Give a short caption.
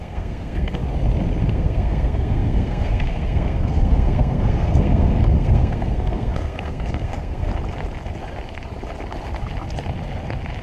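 Mountain bike rolling along a dirt trail: a steady crackling rustle of tyres on dirt and forest litter.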